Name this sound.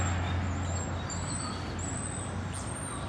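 bird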